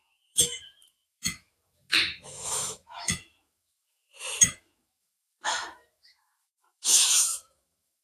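Close-miked eating of spicy instant noodles: a few sharp clicks of a metal fork on a plate, then a run of wet slurps and mouth noises as noodles are sucked in, the longest slurp near the end.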